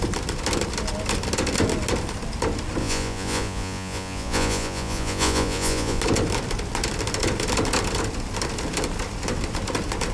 Pluie sur un coffret de volet roulant... si si le truc pour les stores la.
Rain falling on a roller shutter box at the window, a little ambiance of the city.
/Oktava mk012 ORTF & SD mixpre & Zoom h4n
Paris, France, 13 October 2016, 13:31